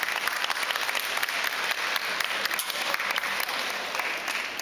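Audience applauding: a dense patter of many hands clapping that dies down near the end.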